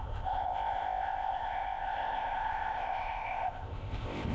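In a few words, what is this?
steam locomotive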